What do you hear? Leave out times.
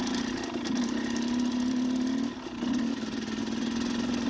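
Off-road motorcycle engine running at low revs while riding a downhill singletrack.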